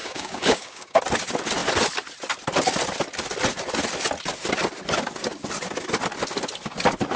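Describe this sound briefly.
A cardboard toy box being opened and unpacked by hand: cardboard flaps and inserts scraping and rustling, plastic bags crinkling, and hard plastic parts knocking on a tabletop, in a busy, irregular run of small noises.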